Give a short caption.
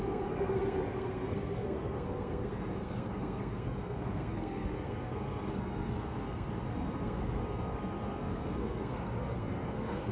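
Interior of a Bombardier Movia C951 metro car running on the line.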